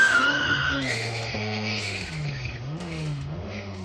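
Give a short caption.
Drift car sliding with its tyres squealing loudly and the engine held high in the revs, its pitch rising and falling as the throttle is worked.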